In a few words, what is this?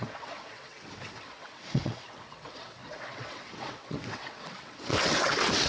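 rowboat oars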